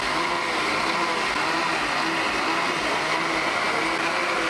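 Countertop electric blender running steadily at high speed, blending banana and fruit into a smoothie.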